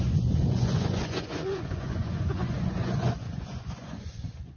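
Wind buffeting the microphone, a loud low rumble with a rushing hiss, that fades away after about three seconds.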